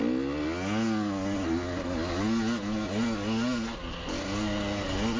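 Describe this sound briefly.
KTM 300 EXC two-stroke dirt bike engine revving up and down repeatedly as the throttle is worked through the gears, its pitch climbing and falling in quick sweeps.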